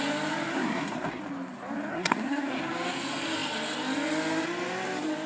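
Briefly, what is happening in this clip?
Two drift cars in a tandem run, their engines revving hard with the pitch swinging up and down as the throttle is worked, and tyres squealing under a continuous hiss of wheelspin.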